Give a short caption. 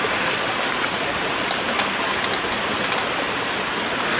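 Steady hiss of outdoor ambience.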